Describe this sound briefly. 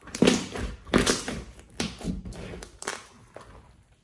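Hands stretching, folding and pressing a large soft glitter slime.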